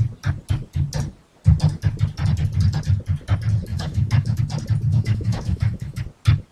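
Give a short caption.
Typing on a computer keyboard.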